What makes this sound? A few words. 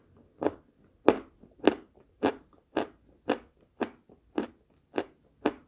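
chewing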